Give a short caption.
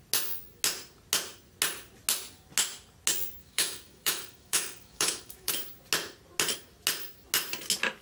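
Hand hammer blows on a red-hot steel axe head held in tongs on a metal post anvil.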